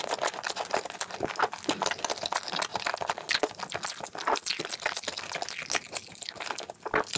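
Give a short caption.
Close-miked chewing and swallowing of soft chocolate crepe cake with cream: wet, sticky mouth sounds and lip smacks that go on without a break.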